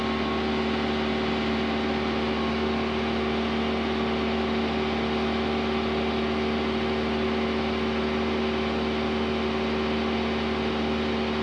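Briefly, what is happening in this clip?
Excavator's diesel engine running at a steady speed, its steady hum unchanged while the boom lowers a load.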